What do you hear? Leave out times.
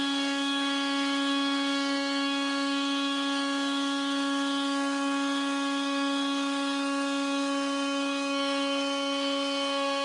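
Festool router with a bearing-guided flush-cut bit running at high speed and cutting a rabbet along a plywood deck edge, a loud steady whine.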